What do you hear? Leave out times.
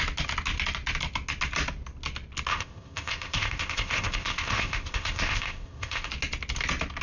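Fast typing on a budget RGB mechanical keyboard: a few lone key clicks.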